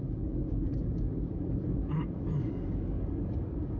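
Small car driving on a rough country road, with a steady low rumble of engine and tyres heard from inside the cabin.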